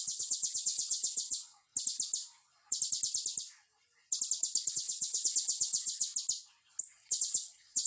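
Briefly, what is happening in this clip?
Male Van Hasselt's sunbird (kolibri ninja) singing.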